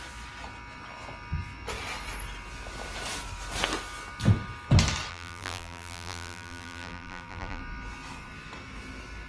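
Wooden stretcher pieces and a cordless drill being handled on a wooden floor: a few knocks, the two loudest close together about four and a half seconds in, over a steady faint electrical buzz.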